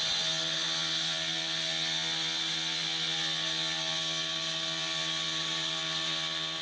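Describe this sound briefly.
Two-stroke gas-powered cut-off saw running at high speed, dry-cutting a bluestone slab: a steady engine whine with a loud hiss of the blade grinding through stone.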